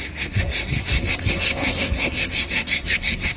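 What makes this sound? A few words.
rasping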